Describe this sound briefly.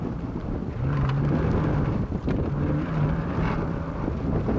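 BMW E36 driven hard on a dirt rallycross course.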